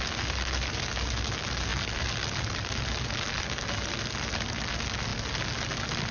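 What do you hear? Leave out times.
Steady outdoor hiss of falling snow in a snowstorm, with wind rumbling on the microphone, the rumble swelling and easing.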